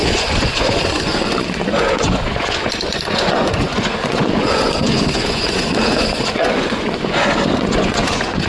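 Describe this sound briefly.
Full-suspension mountain bike (Polygon T8) descending a rough dirt trail at speed: continual rattling and sharp knocks as the bike hits roots and rocks, over the rush of tyres on dirt.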